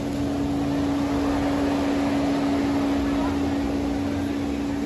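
A steady mechanical drone with a constant hum, unchanging throughout, over a general haze of outdoor background noise.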